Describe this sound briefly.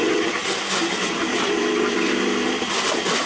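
Chickens and ducks clucking and pecking at mashed banana-stem feed in a plastic tub, with scattered pecking clicks and short calls.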